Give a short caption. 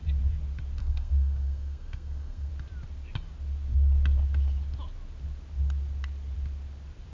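Wind buffeting the microphone in uneven gusts, with scattered short sharp clicks and faint distant voices.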